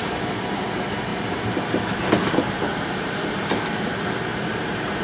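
A few light taps and knocks from a tablet being handled on a desk, over a steady background hiss.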